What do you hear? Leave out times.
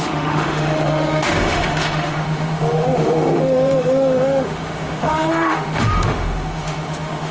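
Vehicle engine running steadily.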